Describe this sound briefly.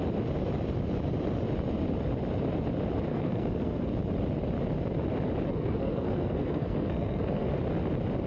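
Motorcycle riding at a steady cruising speed, heard from on the bike: its engine running under a rush of wind noise, steady throughout.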